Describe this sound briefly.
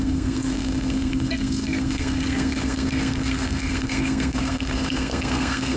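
Wire whisk beating flour into beaten eggs in a ceramic dish: a fast, dense ticking and scraping of the wires against the dish.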